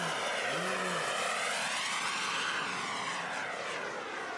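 Radio-controlled model jet flying past, a loud rushing whine whose pitch rises and then falls about halfway through, fading slightly toward the end.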